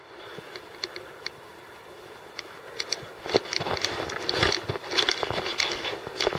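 Crunching footsteps: a few scattered crunches at first, then from about halfway in a steady walking rhythm of roughly a step every half second or so.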